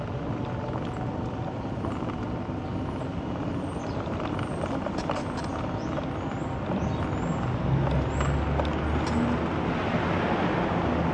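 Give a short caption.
City street traffic.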